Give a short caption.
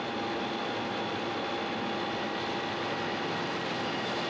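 Steady running noise of a vehicle, an even hiss and rumble with a few steady high tones over it.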